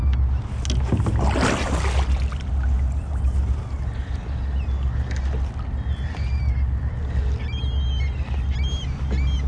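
Steady low wind rumble on the microphone, with a splash of water about one and a half seconds in. From about six seconds on, seabirds give many short, high calls.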